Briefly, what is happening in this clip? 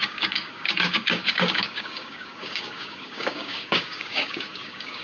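Steel clutch parts of a JATCO JR710E automatic transmission clicking and clinking as the direct clutch assembly is handled and lifted off the mainshaft.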